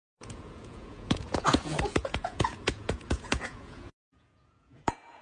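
A small ball knocking and rattling around inside a cardboard box on a wooden floor: a quick, uneven run of light clicks and thuds. It dies away about four seconds in, with one last knock near the end.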